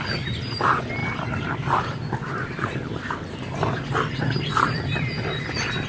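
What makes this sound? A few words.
dog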